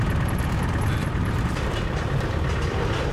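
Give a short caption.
Land Rover Defender driving, heard from inside the cab: a steady engine drone with road rumble.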